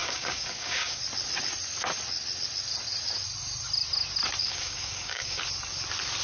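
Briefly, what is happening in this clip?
Insects chirring in the evening.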